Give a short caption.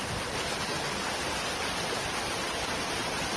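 Loud, steady rush of fast-flowing water.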